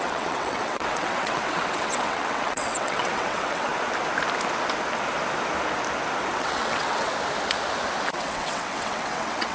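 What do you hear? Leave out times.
Steady rush of flowing river water.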